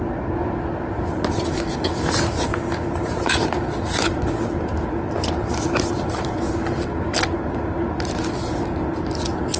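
Hands handling and opening a cardboard product box: scattered crinkles, taps and clicks of the packaging starting about one and a half seconds in, thickest near the end.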